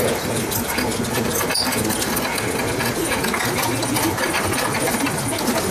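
Light clicks and rustling of thin stainless safety wire being threaded and twisted by hand around engine baffle plates, with a short low hum at the very start.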